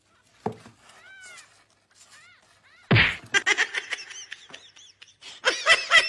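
A faint, high kitten mew about half a second in, then a sudden loud thump about two and a half seconds in, followed by a long run of rapid, high-pitched laughter.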